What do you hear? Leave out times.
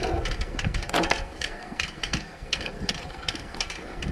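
Mountain bike clattering over a rough forest trail: a fast, uneven run of clicks and knocks from the bike's parts over a low rumble of tyres on dirt and wind.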